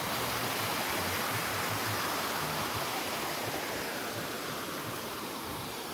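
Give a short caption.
Small waterfall cascading over granite rocks into a shallow pool: a steady rushing of falling water.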